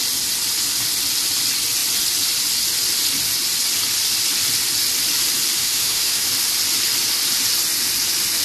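Breaded chicken drumsticks deep-frying in hot oil in a cast-iron skillet: a steady sizzling hiss.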